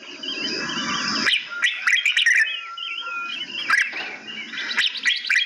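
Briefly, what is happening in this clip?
A chorus of several caged songbirds singing and calling over one another: dense chirps and whistled phrases, scattered with sharp clicks.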